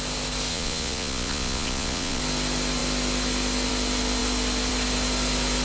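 Steady electrical hum with a faint even hiss, slowly growing a little louder; no other sound.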